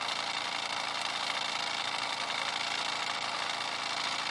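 Mamod SP4 toy steam engine running steadily at speed, a fast even chuffing with steam hiss and light mechanical clatter as its flywheel spins, under load driving a toy cement mixer.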